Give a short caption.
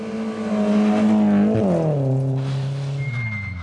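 Two rally car engines, one after the other, driven hard on gravel. Each revs up and down through gear changes and lifts and is loudest as the car passes close.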